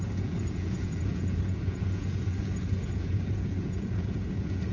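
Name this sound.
combine harvester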